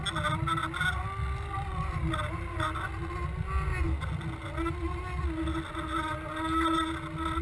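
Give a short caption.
Boat's motor heard underwater through a towed camera housing: a steady drone that wavers up and down in pitch, over a low rumble, with a few sharp knocks.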